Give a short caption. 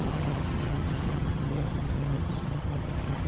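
Steady wind rumble on a car-mounted action camera's microphone, mixed with the road and tyre noise of the car driving along.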